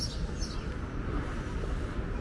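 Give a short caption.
Small birds chirping outdoors: short, high chirps, mostly in pairs, a few times over a steady low background rumble.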